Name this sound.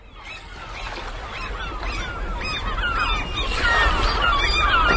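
birds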